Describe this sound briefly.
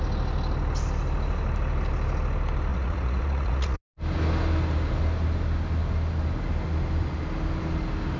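Bucket truck engine running steadily, a low even drone that keeps the aerial lift's booms powered.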